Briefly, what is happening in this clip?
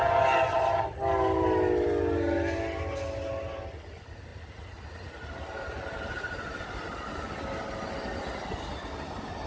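Amtrak GE Genesis diesel locomotive sounding its air horn for the crossing in a run of blasts.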